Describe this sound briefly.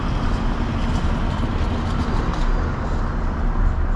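Car driving on city streets: steady road and engine rumble with a faint steady hum.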